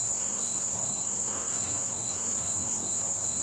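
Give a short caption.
Steady high-pitched insect chorus trilling without a break.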